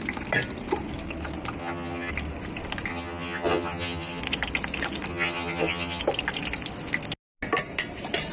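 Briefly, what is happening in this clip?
Food sizzling and crackling as it fries in a pot, a dense hiss full of small pops.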